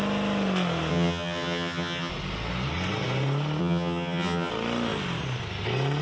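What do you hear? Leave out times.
Pickup truck engine held at high revs during a burnout, rear tyres spinning on pavement.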